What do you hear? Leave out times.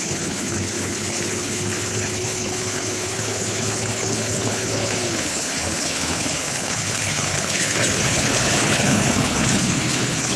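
Water running and splashing over rocks in a small mountain stream and waterfall, steady throughout. Beneath it is a low steady hum.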